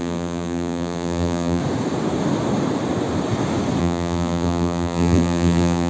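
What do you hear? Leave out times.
Wind buffeting the microphone.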